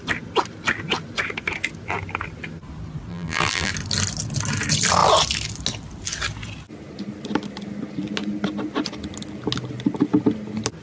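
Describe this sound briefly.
Scissors snipping into rubber stress balls and their goo filling being squeezed out into a bowl.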